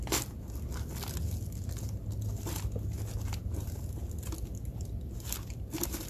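Fingers rubbing and flicking the paper pleats of a pleated air filter, giving irregular dry crackles and crinkles, over a steady low rumble.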